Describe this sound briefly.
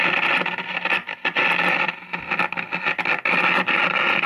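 1954 CBS five-tube radio's speaker putting out static with irregular crackles and pops as the tuning shaft is worked.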